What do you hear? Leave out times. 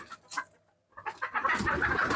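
Desi chickens flapping and scrambling about with clucking while a rooster is chased down by hand to be caught. There are two bouts of commotion.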